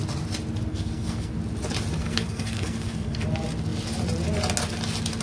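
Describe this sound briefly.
Thin plastic food-prep gloves crinkling and rustling in irregular bursts as fried meat is handled and wrapped in leaves.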